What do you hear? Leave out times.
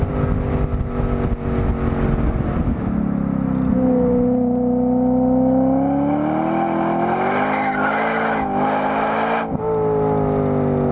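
BMW E92 M3's V8 through a Toyosport aftermarket exhaust, heard at the quad tailpipes, running under load with its pitch sinking, climbing and wavering as the throttle changes.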